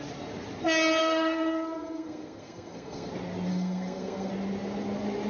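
Mumbai suburban electric local train (EMU) approaching the platform with a continuous rumble, sounding one bright horn blast about half a second in that lasts about a second and a half. A lower steady tone, rising slightly, holds from about halfway to the end.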